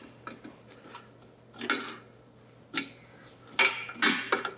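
Hand tap being turned with a tap wrench to thread a hole in a metal capstan base: scattered metallic clicks and ticks as the tap cuts and breaks off chips, sparse at first and coming more often in the second half.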